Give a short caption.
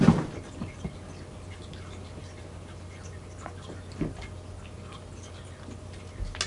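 Cats crunching dry kibble from a bowl.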